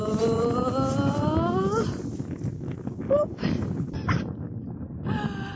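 A woman's voice drawing out one long "boooop" that rises slowly in pitch for about two seconds, followed by wind rumbling on the microphone and a few short vocal sounds near the end.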